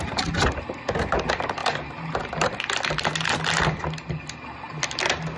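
Scissors snipping and clear plastic action-figure packaging crinkling, in irregular runs of quick clicks and crackles that are busiest about two and a half to three and a half seconds in.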